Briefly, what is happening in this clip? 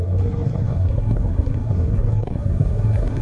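Royal Enfield Classic 350's single-cylinder 349 cc engine running under way, its note rising and falling with the throttle.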